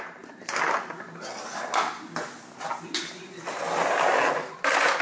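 Small plastic toys clattering and scraping on a hardwood floor as a toddler handles them, with a sharp knock about four and a half seconds in.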